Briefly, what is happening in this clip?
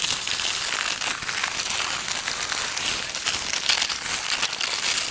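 Plastic bag of Postcrete rustling and crinkling as the dry mix pours out of it into a water-filled post hole, a steady hiss, broken by several sudden stops.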